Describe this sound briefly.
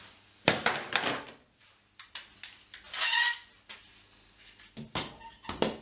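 A hammer tapping the ends of a stack of wood strips to knock them into line.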